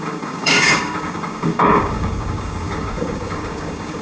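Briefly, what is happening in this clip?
Kitchenware being handled: stainless steel bowls and pots knocking and clinking.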